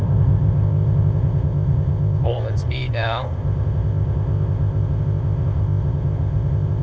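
Toyota 4Runner's 4.0-litre V6 heard from inside the cabin, pulling steadily at high revs under trailer load on a hill climb after a downshift: a loud, even drone with road noise.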